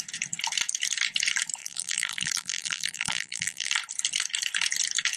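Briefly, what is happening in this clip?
Underwater reef ambience: a dense, steady crackle of countless tiny high-pitched clicks, with almost nothing low beneath it.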